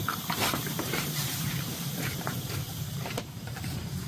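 Footsteps crackling over dry leaf litter and twigs, with scattered light snaps and one sharper snap about three and a half seconds in.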